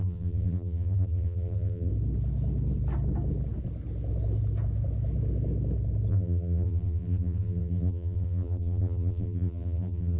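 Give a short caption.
Sportfishing boat's engine running, a steady low hum, with a few faint clicks over it.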